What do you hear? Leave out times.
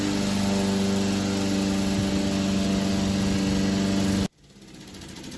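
Walk-behind lawn mower engine running steadily while mowing grass.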